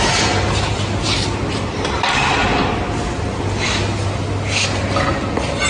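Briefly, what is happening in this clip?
Steel parts of a manual straddle stacker's fork carriage knocking and clanking as the fork is fitted.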